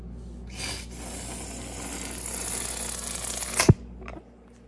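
Serval hissing: a long breathy hiss of about three seconds that ends in a sudden loud spit.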